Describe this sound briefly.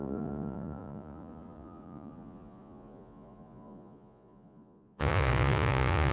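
Jet airliner engine noise in three parts. First a Boeing 737 MAX climbing away, its engine whine falling slowly in pitch.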